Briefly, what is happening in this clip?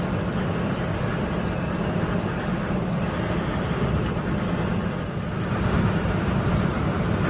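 Cabin noise of a Mercedes-Benz 1626 coach's diesel engine running at highway speed: a steady low drone mixed with tyre and wind noise.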